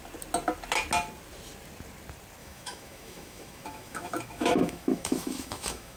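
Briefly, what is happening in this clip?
Scattered clicks and knocks of 18650 lithium-ion cells being handled, clamped into the probe fixture of a battery internal-resistance tester and taken out again.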